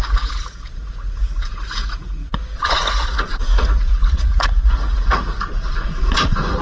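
A hooked jack splashing at the water's surface, then lifted out and swung onto the boat's deck, landing with a few sharp knocks and flaps, over a steady low rumble.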